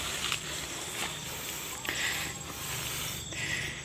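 Rustling and brushing in leafy undergrowth, in several short patches, over a faint steady high-pitched insect drone.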